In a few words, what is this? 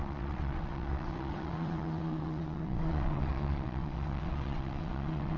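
boat engine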